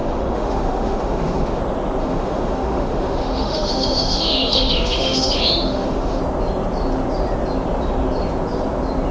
at the southern edge of opencast (Tagebau) Hambach, near village Niederzier, ambience at a former road, which now stops at a stripe of dense vegetation. hum of distant machinery.
(Sony PCM D50)